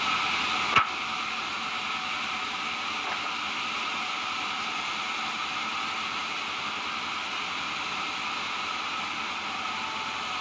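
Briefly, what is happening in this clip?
Sawmill band saw running steadily.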